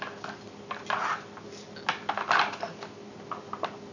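Plastic clacks, rattles and scrapes of a Nina Ottosson Dog Tornado puzzle feeder as a cat noses and paws its stacked layers round to get at treats. The loudest knocks and rattles come about one second and two to three seconds in.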